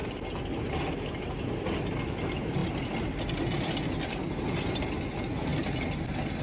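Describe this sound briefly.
Motor-driven machinery running steadily, a dense even noise with scattered light clicks.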